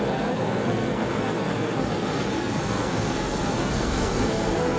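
Steady engine drone of an aircraft in flight, an even rumbling noise with faint steady tones running through it.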